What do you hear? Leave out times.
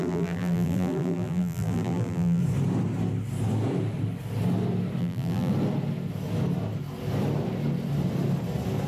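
V8 engine of a Mitsubishi Space Wagon van running loud through its newly built 4-inch exhaust with a flat muffler, with light revs as the van creeps forward.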